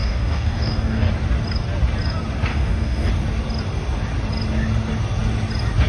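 Short high chirps at one pitch, repeating irregularly about once a second, like an insect chirping, over a steady low rumble.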